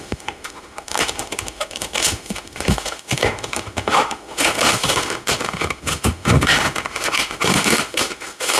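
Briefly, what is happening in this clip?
Stiff clear plastic blister packaging being pried off its cardboard backing and handled.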